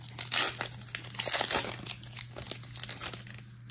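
Plastic foil trading-card pack wrapper crinkling and tearing as it is pulled open by hand, in irregular bursts.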